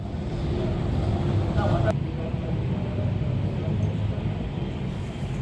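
Outdoor background noise: a steady low rumble like passing road traffic, with faint voices in the background.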